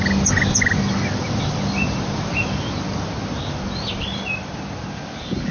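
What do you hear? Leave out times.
Countryside ambience.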